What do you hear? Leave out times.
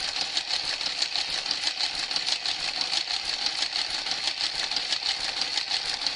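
Motorised Brother garter carriage travelling along a knitting machine's needle bed, running steadily with a rapid, even clicking as it works the cast-off row stitch by stitch, linking the knitting into a seam.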